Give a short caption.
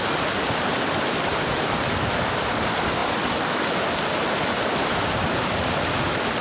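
Rocky stream rushing over and between boulders in a small rapid: a steady, even rush of water.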